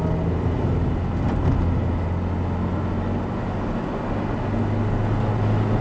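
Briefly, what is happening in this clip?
Opel Speedster Turbo's mid-mounted turbocharged 2.0-litre four-cylinder running on the move, heard close up from just behind the seats of the open car over wind and tyre noise.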